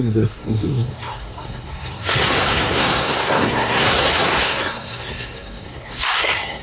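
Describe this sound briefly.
Steady high-pitched drone of insects.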